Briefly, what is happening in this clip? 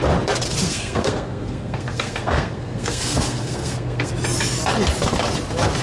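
Clatter of metal bakery utensils and containers being handled: a string of knocks and clanks, some ringing briefly, over a steady low machine hum.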